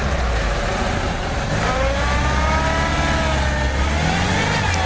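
Lada Niva engine running hard in low gear as the wheels spin in sticky mud, a steady drone with a whine that rises and falls in pitch from about two seconds in. The tyres are clogging with slick mud and the car can barely make headway.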